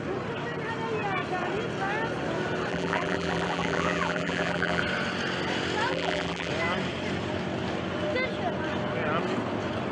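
Crowd ambience: many voices chattering and calling over a steady rumble of road traffic.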